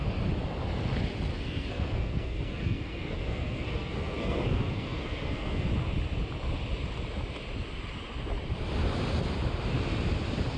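Rough sea surf breaking and washing over shoreline rocks, with wind rumbling on the microphone. A bigger wave breaks with a louder hiss about eight and a half seconds in.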